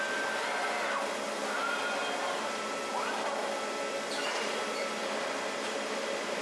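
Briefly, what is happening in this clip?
Industrial robot arms moving on a factory line.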